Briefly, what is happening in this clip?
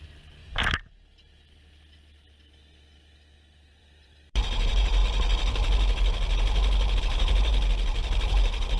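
John Deere 6920 tractor's six-cylinder diesel engine running, growing steadily louder as the tractor comes closer.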